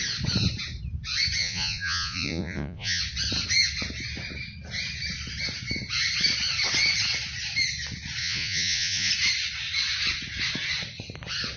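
Many birds calling over one another in a dense, continuous chorus of high chirps and calls.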